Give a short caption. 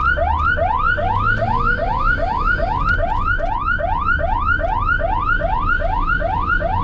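Ambulance siren in fast yelp mode.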